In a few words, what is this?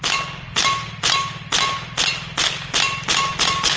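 rifle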